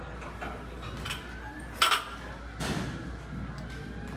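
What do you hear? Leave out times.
Loaded barbell set down on the floor between deadlift reps.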